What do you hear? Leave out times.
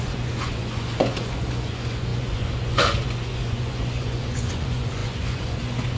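A few scrapes and taps of a hand trowel scooping potting soil into a small pot.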